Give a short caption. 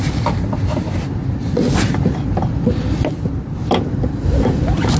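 Scattered sharp clicks and taps of pliers and hand tools working a coolant-hose clamp under the throttle body, over a steady low background rumble.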